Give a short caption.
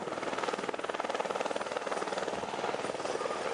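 Aerospatiale AS-355N Twin Ecureuil twin-turbine helicopter flying low and close, its rotor giving a rapid, steady chop over the rush of its engines.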